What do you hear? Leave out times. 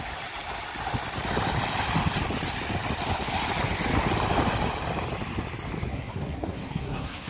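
Small sea waves breaking and washing up a sandy shore, the surf swelling and easing in slow surges, with wind buffeting the microphone.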